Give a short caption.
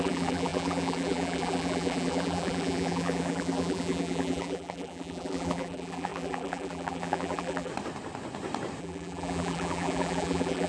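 Black Hawk-type military helicopter hovering low, its rotor and turbine noise loud and steady.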